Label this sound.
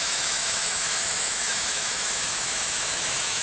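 wood lathe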